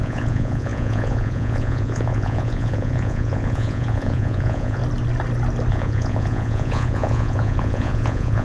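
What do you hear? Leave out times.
Steady low electric hum under an even rushing noise like running water.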